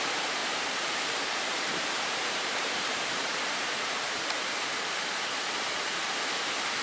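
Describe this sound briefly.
Atlantic Ocean surf breaking on a sandy beach: a steady, unbroken rush of waves with no separate crashes standing out.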